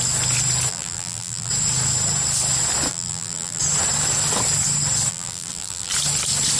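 Steady outdoor ambience: a constant high insect drone over a low steady hum, with a few faint rustles and ticks in dry leaf litter.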